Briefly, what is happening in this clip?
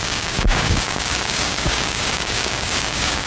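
Steady hiss and static of an old film soundtrack carrying no programme sound, broken by about nine sharp clicks and pops.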